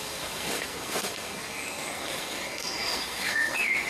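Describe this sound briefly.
Climbing gear being handled in a tree: scattered clicks and rustles of straps, bag and metal hardware.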